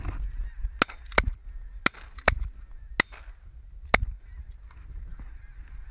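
A flock of geese honking overhead while shotguns fire six quick blasts, the first about a second in and the last about four seconds in.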